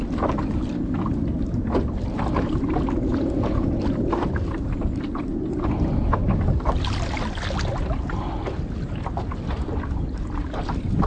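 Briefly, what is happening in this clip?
Water lapping and sloshing against a kayak hull and around a landing net held in the water, with a trout in it being revived.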